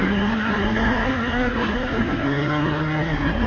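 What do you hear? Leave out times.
Onboard Rotax Max 125 cc two-stroke kart engine at racing speed, its pitch climbing along the straights and dropping as the kart slows for corners, several times over, with steady rushing noise underneath.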